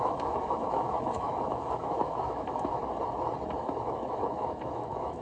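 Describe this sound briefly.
Hand-spun turntable carrying a painted canvas, rolling with a steady rumble that starts suddenly as it is pushed off and slowly fades as it spins down.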